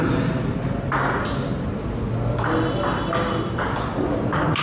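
Table tennis rally: the ball clicking off the paddles and bouncing on the table, a string of sharp pings about one to two a second.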